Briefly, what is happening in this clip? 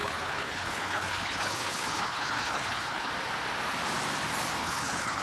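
Steady road noise of motorway traffic, an even rushing hiss.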